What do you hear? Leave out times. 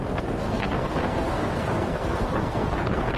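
Wind buffeting the microphone over the steady running noise of a moving passenger train, with no break in level.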